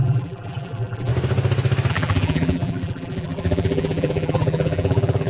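Small engine idling close by: a steady low throb with a rapid even pulse, louder from about a second in.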